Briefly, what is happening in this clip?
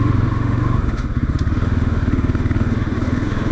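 Motorcycle engine running steadily as the bike is ridden slowly along a dirt track.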